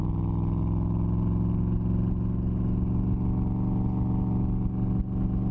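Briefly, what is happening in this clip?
Factory Five Cobra replica's V8 engine driven hard.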